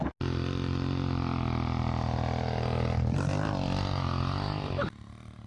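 Small engine of a homemade motorized bicycle running steadily, its pitch wavering briefly about halfway through; it stops abruptly near the end.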